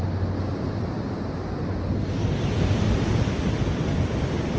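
Ocean surf washing on the beach, with wind buffeting the microphone as a low rumble. The wash swells a little about two seconds in.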